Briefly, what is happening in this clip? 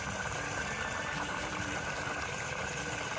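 A stream of water pours over a plastic toy excavator held in the hand and splashes onto a wet floor, a steady rushing splash.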